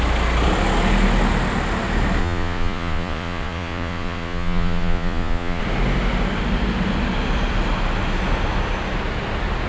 Schwäbisch Gmünd, Deutschland - Parking garage of a shopping center
The parking garage of the shopping center "City Center" in the early afternoon.
Schwäbisch Gmünd, Germany